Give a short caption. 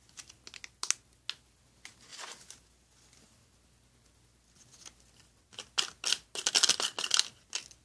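MRE food packaging crinkling and rustling as it is handled: scattered short rustles and clicks.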